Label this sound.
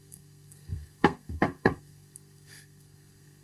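plate knocking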